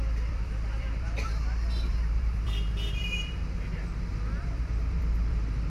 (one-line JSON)
{"title": "Dharwad, Old bus station, Bus departure", "date": "2009-10-20 14:09:00", "latitude": "15.46", "longitude": "75.01", "altitude": "720", "timezone": "Asia/Kolkata"}